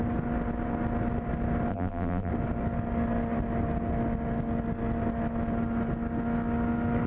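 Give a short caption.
Honda CB600F Hornet's inline-four engine running at a steady highway cruise, its pitch holding nearly constant, under a constant rush of wind and road noise.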